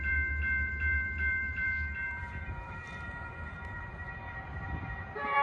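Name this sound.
train horn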